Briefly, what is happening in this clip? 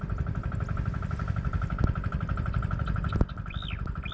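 Outdoor ambience: a steady, fast-pulsing high buzz over a low rumble, with a few faint clicks.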